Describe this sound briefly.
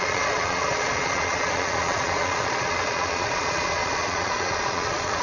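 KitchenAid Heavy Duty stand mixer running at full speed, its whisk whipping egg whites while hot sugar syrup at 121 degrees is poured in, making Italian meringue.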